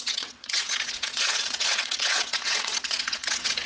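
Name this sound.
foil wrapper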